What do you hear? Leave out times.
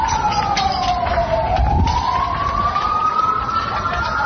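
Emergency vehicle siren on a slow wail.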